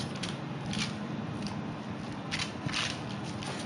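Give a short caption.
Short dry crinkles and rustles at irregular intervals from handling a piping bag over a baking-paper-lined tray while piping choux paste, over a faint steady room hum.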